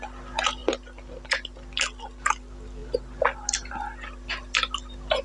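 Close-miked mouth sounds of a man eating rice and boal fish curry by hand: wet chewing and lip smacks in a string of sharp clicks about twice a second, the loudest about half a second in.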